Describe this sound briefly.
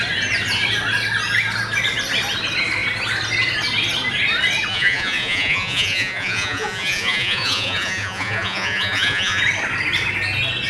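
Many caged white-rumped shamas (murai batu) singing at once, their rapid whistled and chattering phrases overlapping in a dense chorus, with a steady low hum underneath.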